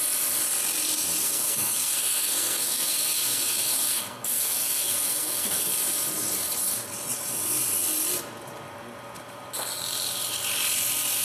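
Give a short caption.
Abrasive paper pressed against a Banksia pod spinning on a wood lathe, a steady rasping hiss.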